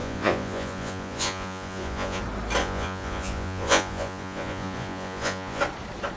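Light clicks and taps from hands and tools working at a riding mower's spring-loaded belt idler pulley, about one a second at irregular spacing, the loudest about three and a half seconds in.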